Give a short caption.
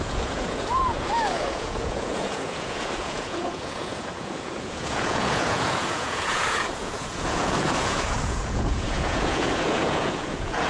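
Skis scraping over packed snow in a series of turns, the hiss swelling and fading with each turn, with wind buffeting the microphone.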